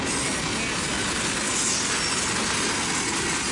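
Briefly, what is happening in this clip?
CSX freight train cars rolling past. The wheels clack over the rail joints, with a thin, high-pitched wheel squeal at times.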